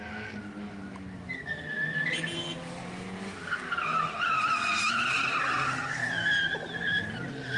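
Small hatchback's engine revving hard through slalom turns, with its tyres squealing in short bursts as it corners: briefly about two seconds in, longest through the middle, and again near the end.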